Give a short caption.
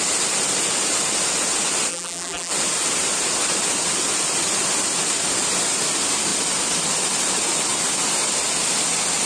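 Rushing water of a tiered hillside waterfall and the rocky stream cascading below it.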